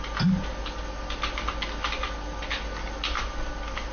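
Typing on a computer keyboard: about ten irregular key clicks, with one louder, heavier thump about half a second in, over a faint steady hum.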